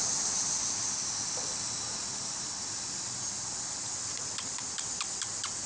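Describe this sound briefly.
Steady high-pitched insect chorus.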